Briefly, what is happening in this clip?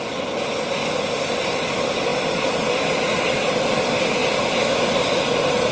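Model jet turbine engines of a Skymaster F-4 Phantom RC jet running at high power.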